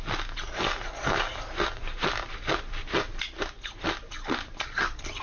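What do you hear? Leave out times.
A person chewing crushed ice: a dense, continuous run of crisp crunching bites.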